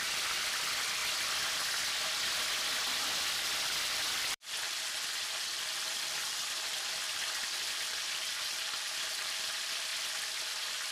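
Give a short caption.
Green-chilli-marinated chicken leg pieces sizzling in hot oil in a wok.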